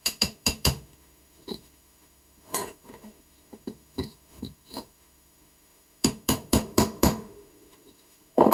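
Light hammer taps on a steel pin punch, driving a pin out of an old breast drill: a quick run of four metallic clinks about half a second in, scattered lighter taps, then another quick run of five about six and a half seconds in. A louder clatter near the end.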